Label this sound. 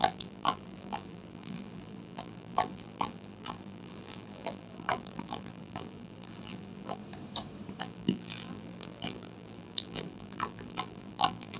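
slime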